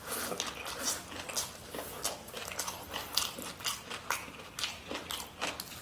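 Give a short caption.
A person chewing big mouthfuls of spicy chowmein noodles eaten by hand, close to the microphone: a dense, irregular stream of wet mouth clicks.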